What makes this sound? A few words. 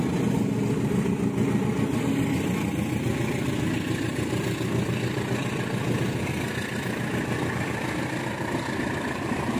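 train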